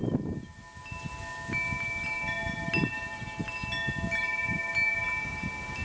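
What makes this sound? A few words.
wind noise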